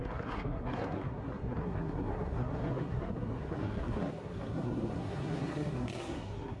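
Wind rushing over the microphone of a KTM Duke 390 motorcycle riding at speed in traffic, with its engine running underneath. About four and a half seconds in, a brief pitched drone rises above the rush, ending with a sharp knock.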